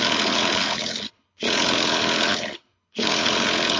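Three attempts to start a Traxxas 3.3 nitro engine, each a loud mechanical burst of about a second that stops abruptly. With the car on the ground the failed clutch stays engaged, so the engine cannot run freely and will not keep going.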